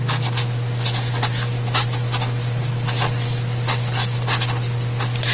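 Marker pen writing a word on paper: faint, quick scratching strokes, over a steady low hum.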